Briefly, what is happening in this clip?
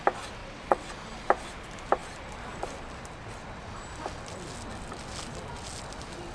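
A knife chopping sundae (Korean blood sausage) on a cutting board.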